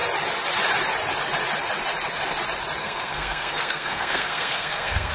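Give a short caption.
Batter-coated pappadam going into hot coconut oil.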